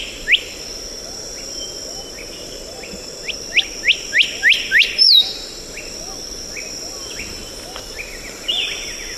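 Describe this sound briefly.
Black-headed whistler singing: four phrases of quick repeated whistled notes that speed up, three of them ending in a loud, sharp upswept 'wik'.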